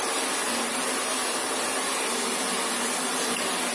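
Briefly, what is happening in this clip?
Field beans deep-frying in hot oil in a kadai, a steady sizzle.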